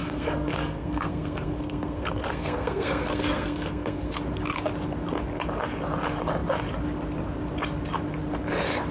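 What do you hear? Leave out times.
Biting and chewing chicken pieces in curry, eaten by hand: irregular wet smacks and small crunches.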